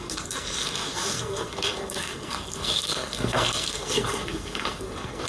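Fingers mixing rice and curry on a stainless steel plate, with scattered light clicks against the metal; the sharpest click comes a little under three and a half seconds in.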